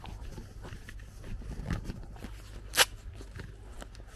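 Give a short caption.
Footsteps walking on a grassy path, with soft rustling and scattered small clicks.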